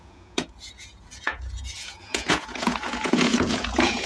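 A pressed block of reformed, dyed gym chalk squeezed in bare hands. It gives several sharp snaps as it cracks apart, then a denser crunching and crumbling near the end as it breaks down to powder.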